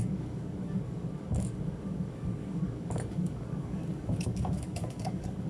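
Cast-iron bubble waffle iron being shut over its batter and handled: sharp metal clicks and clanks, a few spaced out and then a quick run of them about two-thirds of the way through, over a steady low hum.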